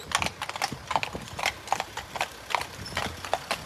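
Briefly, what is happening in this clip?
Hooves of the horses pulling a horse-drawn hearse, clip-clopping in a steady walking rhythm on a paved road.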